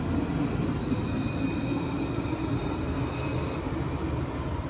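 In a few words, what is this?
tram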